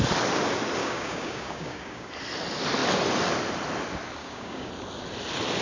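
Small sea waves breaking and washing up onto a pebble beach, the wash swelling and fading about every three seconds, with some wind on the microphone.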